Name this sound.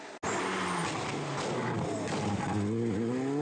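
rally car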